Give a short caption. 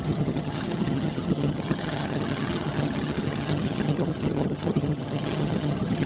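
English Electric Class 37 diesel locomotive running under power, heard close up from the first coach: a dense, steady engine sound.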